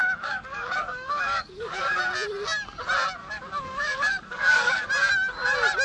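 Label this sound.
goose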